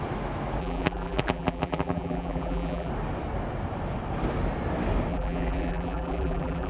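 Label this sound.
street ambience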